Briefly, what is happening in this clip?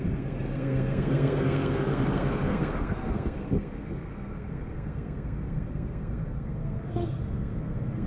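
Road traffic heard from a moving vehicle.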